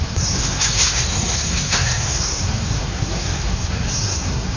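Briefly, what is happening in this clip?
Small birds chirping.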